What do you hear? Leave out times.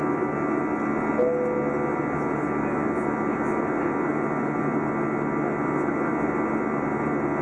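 Steady cabin noise inside an Airbus A320 in flight: the jet engine's rumble and rushing airflow, heard from a window seat beside the engine, with several steady whining tones over it.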